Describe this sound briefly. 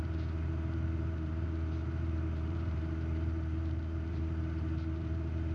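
Robin DR400 light aircraft's piston engine and propeller droning steadily in the cabin, held at climb power as the aircraft climbs.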